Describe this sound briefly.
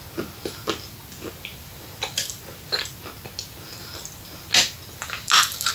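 Biting off and chewing a very hard chunk of natural chalk: sharp crunches in clusters.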